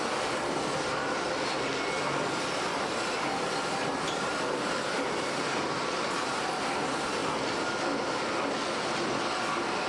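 Horizontal boring machine running, its rotating facing head cutting the flange of a cast gate valve body: a loud, steady machining noise with a faint constant whine.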